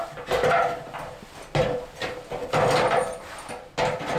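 Footsteps climbing the rungs of a metal ladder: about half a dozen uneven knocks and clanks, the louder ones leaving a short metallic ring.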